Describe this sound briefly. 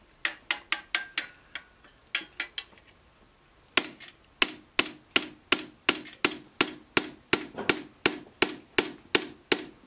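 A small hammer tapping a chisel into a copper plate, raising the teeth of a hand-made Japanese grater (oroshigane) one at a time.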